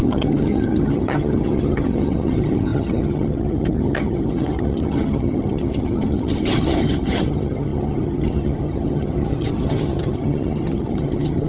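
Newspaper-wrapped flowers being handled and unwrapped on a worktable: two sharp clicks, about a second in and about four seconds in, and a brief papery rustle near the middle, over a steady low hum.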